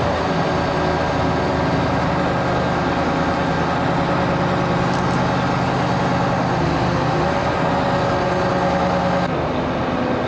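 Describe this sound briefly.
Heavy diesel engine running steadily: the power pack of a self-propelled modular transporter moving a bridge span, a constant engine drone.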